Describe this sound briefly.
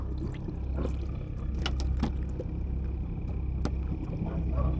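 Steady low rumble with a few sharp clicks and taps from fishing line and tackle being handled on a wooden boat.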